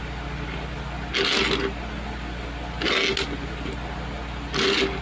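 Diecast metal toy cars being slid and turned on a tabletop by hand: three short scraping, rolling rustles about a second and a half apart, over a steady low hum.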